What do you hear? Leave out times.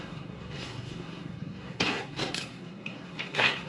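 A compact folding camping chair being handled: its metal frame poles click and knock, and its fabric seat rustles. There are a few scattered sharp clicks.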